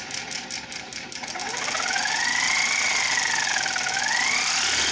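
Battery-powered miniature Dongfeng diesel engine model running while its throttle lever is worked up and down. Its whine climbs and grows louder about one and a half seconds in, dips a little past the middle, then climbs higher near the end.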